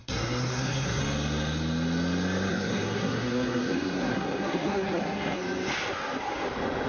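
1993 Mazda RX-7's sequential twin-turbo rotary engine accelerating through a tunnel, its pitch rising steadily for about five seconds. Then comes a short hiss, the turbo blow-off valve releasing as the throttle lifts, and the car runs on.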